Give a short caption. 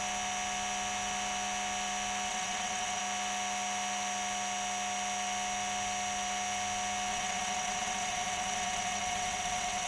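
Blade 300 X electric RC helicopter's brushless motor and rotor head spooling up from rest.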